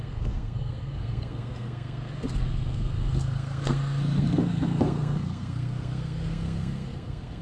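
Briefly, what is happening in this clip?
Road traffic alongside.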